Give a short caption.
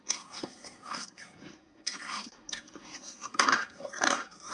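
Close-up mouth sounds of a person biting and chewing hard frozen ice and freezer frost.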